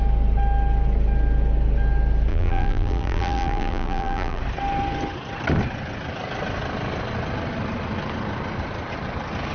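2007 Hyundai Santa Fe's cabin warning chime beeping repeatedly, then the car door slams shut once about five and a half seconds in, followed by outdoor background noise.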